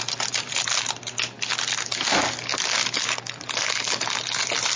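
Clear plastic bag crinkling in a run of irregular crackles as a small squishy toy is handled in it, with one louder crackle about two seconds in.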